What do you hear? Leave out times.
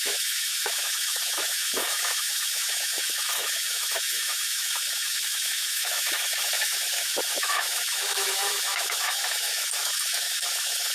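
Metal tongs tossing seaweed in water in an enamel bowl: light clicks and taps of metal on the bowl.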